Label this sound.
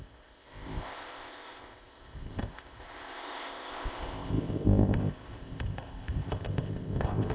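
wind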